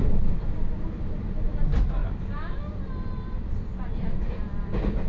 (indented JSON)
{
  "title": "Yangmei, Taoyuan County - An uncomfortable process",
  "date": "2017-01-18 12:08:00",
  "description": "In the compartment, An uncomfortable process, It is very regrettable, Dialogue in the compartment",
  "latitude": "24.93",
  "longitude": "121.10",
  "altitude": "129",
  "timezone": "Europe/Berlin"
}